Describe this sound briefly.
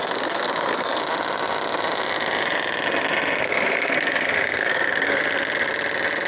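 Twin-cylinder two-stroke engine of a large-scale Baja RC buggy running with a steady, high-pitched note.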